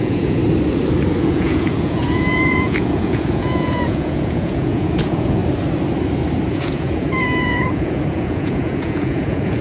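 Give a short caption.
Tortoiseshell cat meowing.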